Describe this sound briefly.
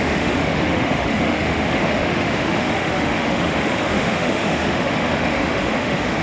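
Heavy Atlantic surf breaking over rocks and washing up a beach: a continuous rush of waves that swells a little louder after the midpoint.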